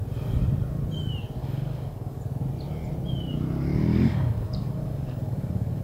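Small dirt bike engine running at a distance, revving up once about three and a half seconds in.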